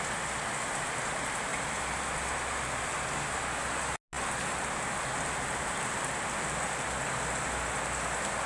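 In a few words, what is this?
rain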